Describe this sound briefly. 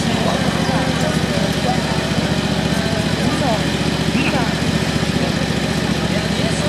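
Indistinct talking among a group of people standing nearby, over a steady low background rumble.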